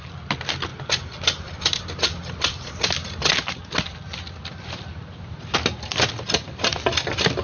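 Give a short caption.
Machete blade striking and chopping a green bamboo pole, splitting off strips.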